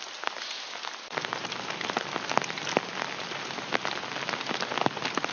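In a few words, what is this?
rain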